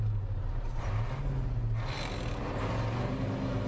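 Truck engine running, heard from inside the cab. There is a short rasping noise about two seconds in, and the engine note rises and then falls near the end.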